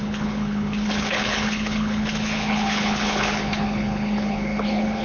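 Newspaper being handled and rustling, with a sharp crackle about a second in, over a steady low hum.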